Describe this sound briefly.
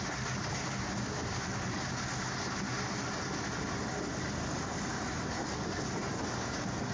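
Rehman Baba Express passenger train running at speed, heard from aboard a coach: a steady, unbroken rumble of the wheels and carriage on the track.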